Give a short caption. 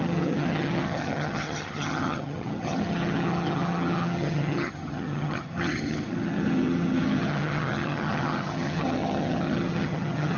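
Motocross bikes racing past on a dirt track, several engines overlapping, each revving up and dropping back again and again as the riders accelerate, shift and brake for the turns.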